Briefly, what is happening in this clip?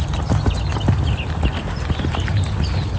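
A sorrel Quarter Horse gelding's hooves thudding on deep arena sand at a lope.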